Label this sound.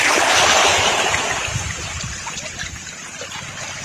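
background track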